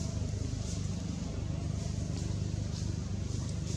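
A steady low engine hum that holds an even pitch.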